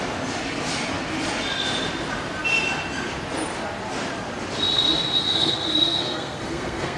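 Steady, loud outdoor din of a busy street, with short high squeals and one drawn-out squeal lasting about a second and a half, starting about four and a half seconds in.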